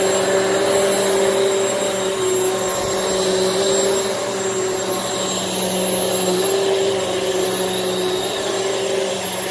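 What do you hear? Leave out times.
Hoover PowerDrive Swivel XL (UH75110) upright vacuum running steadily, its motor giving a steady whine. A slight squeal from the stretch belt driving the brushroll can be heard, which the owner takes as a sign that the belt is starting to stretch on a fairly new machine.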